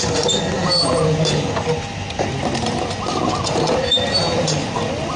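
Hand-operated well pump being worked up and down, giving irregular squeaks and clanks from its handle and mechanism with each stroke.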